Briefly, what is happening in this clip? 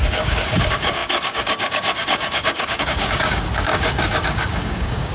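Garlic cloves being grated on a stainless steel box grater.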